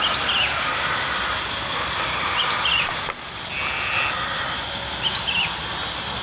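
Rural dawn ambience: a bird repeats a short chirping call about every two and a half seconds over a steady drone of insects. A single sharp click a little past two and a half seconds in.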